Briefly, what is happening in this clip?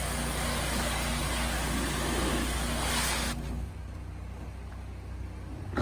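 Trailer-mounted hot-water pressure washer running steadily, with the spray wand hissing as it blasts into trash bins.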